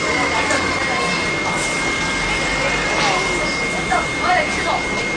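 Busy street-market ambience: scattered distant voices of vendors and shoppers over a low vehicle rumble, with a thin steady high-pitched tone.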